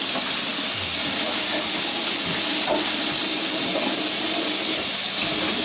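Kitchen tap running steadily into the sink as dishes are rinsed, with one light knock about two and a half seconds in.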